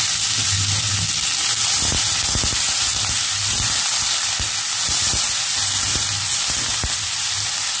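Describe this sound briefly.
Chopped onions and crushed garlic sizzling steadily in hot oil in a steel pan, sautéing.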